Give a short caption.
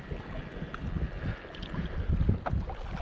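Wind buffeting the microphone with a low rumble, over lapping water and scattered knocks and clicks from handling a capsized RC boat hull as it is hauled out on a fishing line.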